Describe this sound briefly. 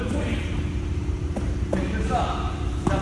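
Several sharp thuds of bodies and hands on a foam wrestling mat as two wrestlers grapple.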